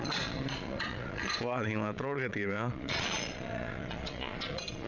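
Repeated sharp metal knocks and clinks from tools working at a truck cargo door's locking latch to break a stuck plastic security seal.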